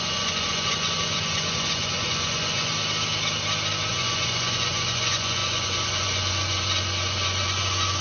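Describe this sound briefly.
Mercedes-Benz W212 E300's V6 petrol engine idling after a cold start, with the electric secondary air pump whining steadily on top; the pump's running sound is not normal, which the mechanic puts down to wear from long use.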